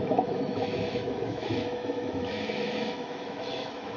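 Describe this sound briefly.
Underwater sound of a small ROV's electric thrusters running: a steady motor whine over a churning water hiss, with a few surges of low rumbling as the thrusters push harder.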